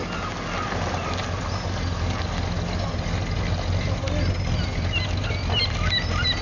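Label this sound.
car engine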